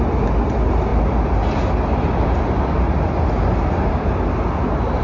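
A steady low rumble of outdoor background noise with no distinct events.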